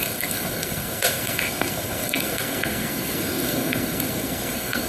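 A few faint, sharp clicks, the loudest about a second in. They come from a homemade fake-braces band, a rubber band threaded with small metal earrings, being fitted over the front teeth by hand.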